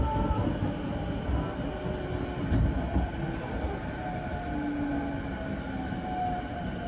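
Running noise heard inside the passenger car of a JR East E233-0 series electric train (Mitsubishi IGBT-VVVF): a steady rumble of wheels on rail with brief faint whining tones coming and going. A couple of low knocks stand out about two and a half seconds in.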